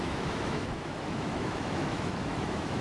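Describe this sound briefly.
Salto Palguín waterfall rushing steadily, a constant dense roar of falling water.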